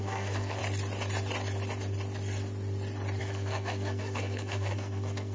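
Soft scratching and small clicks as the nozzle of a bottle of white glue is worked over a cardboard disc, over a steady low hum.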